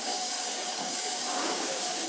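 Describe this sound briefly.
Steady hiss of escaping steam from a standing Mallet narrow-gauge steam tank locomotive, with no exhaust beats.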